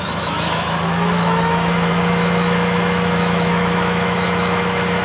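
Vacuum cleaner motor run from a pure-sine inverter: it spins up with a rising whine over about a second and a half, runs steadily, then winds down near the end as the inverter's overload protection trips and cuts the power. A steady low engine hum from the idling vehicle feeding the inverter runs underneath.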